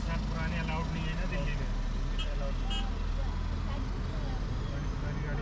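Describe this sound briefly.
Steady low rumble of a moving car heard from inside the cabin, with voices talking over it.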